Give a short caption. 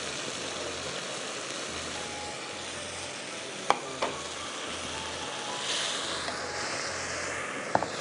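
Carrot and French bean strips sizzling steadily in hot oil and spice masala in a nonstick wok over a gas flame, with a few sharp clicks.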